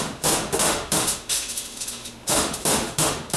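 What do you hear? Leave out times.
Pork schnitzel being pounded thin under aluminium foil on a wooden cutting board.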